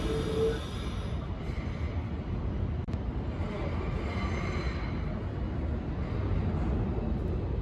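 New York City subway train rumbling through the tunnel as it approaches the station, growing slowly louder toward the end, with faint wheel squeal. A brief steady tone sounds at the start and stops just under half a second in.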